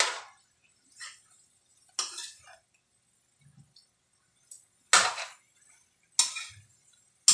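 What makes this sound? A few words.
spatula and wok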